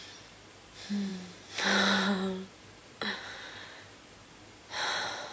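A woman breathing audibly, with a short hum and then a longer voiced sigh, and another breath about four and a half seconds in. A sharp click sounds about halfway through.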